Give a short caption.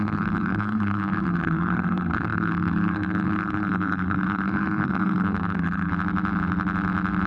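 Motor and propellers of the small aircraft carrying the camera, running steadily with a strong rushing hiss over the engine tone.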